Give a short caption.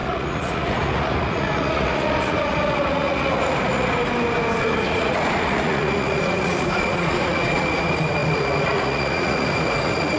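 Moscow Metro 81-740/741 articulated train pulling into the station: a loud rumble under several whines that fall slowly in pitch as it slows, with a steady high wheel squeal.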